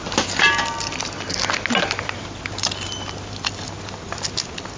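Raw prawn shells being peeled off by hand: small, irregular crackles and clicks as the shells crack and come away from the flesh.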